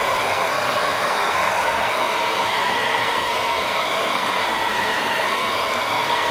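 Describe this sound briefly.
Hand-held gas torch burning with a loud, steady rushing hiss, its flame played against a cast-iron compressor casing to heat it; the tone shifts slightly now and then.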